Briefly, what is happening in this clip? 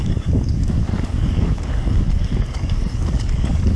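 Wind buffeting the microphone of a mountain bike at speed, over the noise of its tyres on loose dirt, with frequent short knocks and rattles from the bike over bumps.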